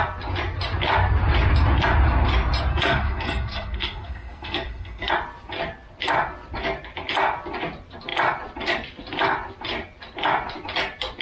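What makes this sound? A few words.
engine hoist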